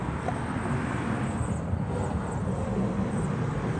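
Steady low background rumble of distant engines, even and unbroken.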